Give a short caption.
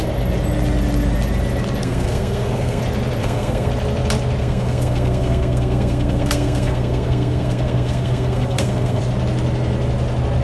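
Scania OmniCity single-deck bus heard from inside the passenger cabin while under way: a steady low engine drone whose pitch rises and falls as the bus speeds up and slows. A few light clicks and rattles come through.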